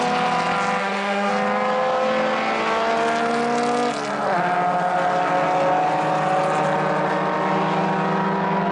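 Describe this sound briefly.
Several historic single-seater formula racing cars accelerating hard on the circuit, their engine notes overlapping. Each note climbs in pitch through a gear and drops back at the upshift, again and again as different cars pass.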